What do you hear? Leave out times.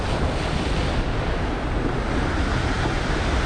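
Ocean surf washing and breaking against a rocky shore, with wind buffeting the microphone as a steady rumble underneath.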